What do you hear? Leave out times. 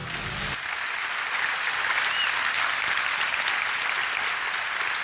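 A large audience applauding in a hall.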